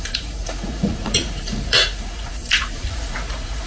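Metal fork clinking against a plate: a sharp clink about two seconds in, a second one soon after, and a few fainter small taps.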